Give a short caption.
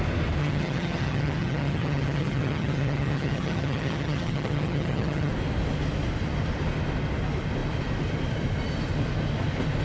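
Double-stack intermodal railcars of a BNSF freight train rolling steadily past, with a continuous low rumble of steel wheels on rail.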